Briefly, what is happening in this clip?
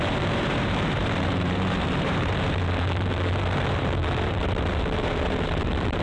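Gasoline two-stroke engine of a large 3W-powered RC aerobatic plane running loudly, heard from an onboard camera with wind rushing over the microphone.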